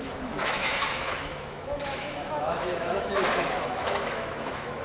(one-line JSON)
{"title": "Rue Roger Salengro, Lyon, France - Marché de ma fenêtre", "date": "2020-03-17 09:32:00", "description": "Projet : Sounds at your window - Corvis19", "latitude": "45.78", "longitude": "4.81", "altitude": "172", "timezone": "Europe/Paris"}